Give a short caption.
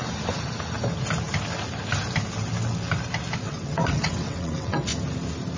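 A wooden spoon stirring spaghetti in a stainless steel pan of bubbling cream, with irregular knocks and scrapes of the spoon against the pan over a soft sizzle.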